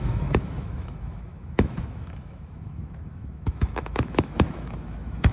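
Aerial fireworks shells bursting overhead: scattered sharp bangs, then a quick run of about six cracks around four seconds in, over a steady low rumble.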